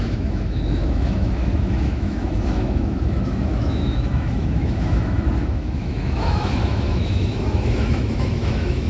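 Coal hopper cars of a freight train rolling steadily past, a continuous low rumble of wheels on rail. A few short, faint high squeals are heard now and then.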